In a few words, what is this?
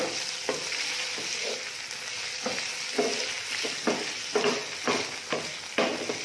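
frying pan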